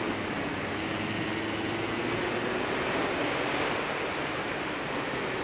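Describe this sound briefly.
Electric motor and propeller of a HobbyZone Firebird Stratos RC plane, heard from its onboard keychain camera.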